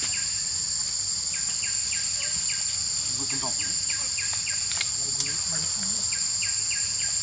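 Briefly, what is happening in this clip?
Forest insect chorus: a steady high-pitched drone.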